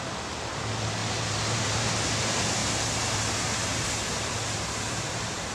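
Ocean surf washing against shoreline rocks, a steady hiss that swells about two seconds in and eases off toward the end. A low steady hum runs underneath from about a second in.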